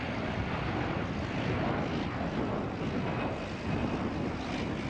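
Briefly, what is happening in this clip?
Airbus A330-243's twin Rolls-Royce Trent 700 turbofans at takeoff power during the takeoff roll: a loud, steady jet roar.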